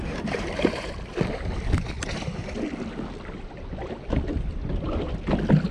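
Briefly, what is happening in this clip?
Hooked northern pike thrashing and splashing at the water's surface beside a boat.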